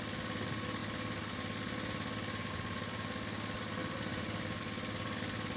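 Small engine running steadily with a fast, even beat.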